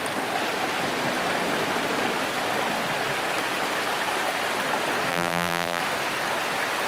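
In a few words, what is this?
stream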